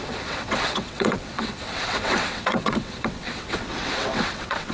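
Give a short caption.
Irregular clicks, knocks and scraping of hands working in a Jeep TJ's open engine bay at the battery and its cables, with the engine not running; now and then a sharper metallic knock.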